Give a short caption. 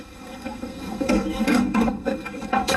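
Socket ratchet clicking in short irregular strokes as screws are driven in to mount a furnace inducer motor.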